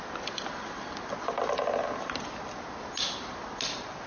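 Plastic adjustable pin end of a roller blind, its plastic cog turned by hand: a quick run of light ratcheting clicks about one and a half seconds in, followed by two sharper single clicks near the end.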